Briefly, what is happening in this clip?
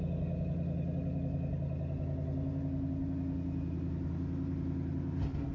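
A car's V8 engine runs steadily at idle, most likely the 1968 Mustang's 289 V8 after its alternator swap.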